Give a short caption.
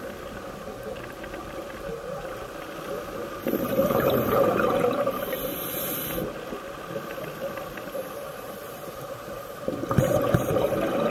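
Scuba regulator breathing heard underwater: a hiss of inhaling.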